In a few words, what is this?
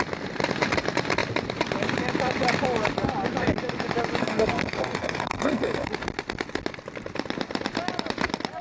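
paintball marker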